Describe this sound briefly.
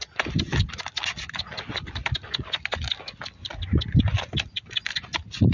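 A donkey's hooves clopping and crunching on a stony dirt track as it walks, with a steady scatter of short clicks and a few louder low thumps.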